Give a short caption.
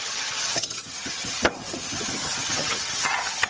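Ground lamb sizzling in a black steel wok as it is stirred together with the garlic and spices, a utensil scraping and knocking against the pan.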